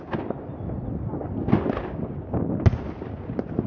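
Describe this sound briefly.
Aerial fireworks shells bursting overhead.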